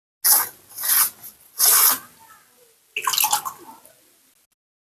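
Four short rustling scrapes of a latex glove and damp cloth rubbing over a newborn monkey's skin during wiping; the third, about two seconds in, is the loudest.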